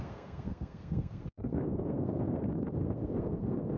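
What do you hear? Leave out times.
Wind buffeting the microphone aboard a small sailboat under sail, mixed with water rushing along the hull.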